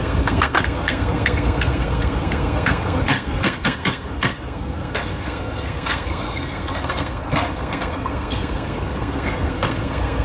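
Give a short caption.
Stir-frying in a wok: a metal spatula clanks and scrapes irregularly against the pan over a steady sizzle.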